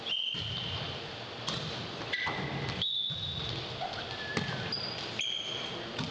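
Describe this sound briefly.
Sneakers squeaking in short high squeals on a wooden gym floor during a volleyball rally, with sharp thuds of the ball being hit.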